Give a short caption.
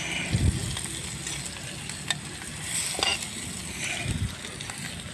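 A metal spoon stirring and scraping through a simmering flower gravy in an earthenware pot, with the liquid sizzling.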